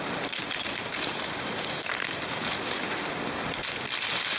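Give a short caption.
Ice-glazed shrub twigs crackling and clinking as a gloved hand grips and bends them, the glaze ice from freezing rain cracking. The crackle comes in several short bursts.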